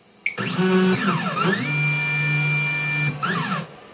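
Ultimaker 3D printer's stepper motors running through an automatic bed-calibration move. A pitched motor whine starts about half a second in and sweeps up and down in pitch as the motors speed up and slow down. It holds a steady note through the middle, then winds down and stops just before the end.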